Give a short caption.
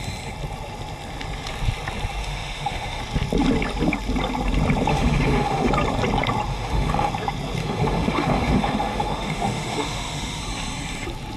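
Scuba diver breathing underwater through a regulator, heard from close by.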